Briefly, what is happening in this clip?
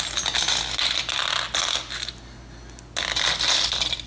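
Costume jewelry being handled and sorted by hand on a tabletop.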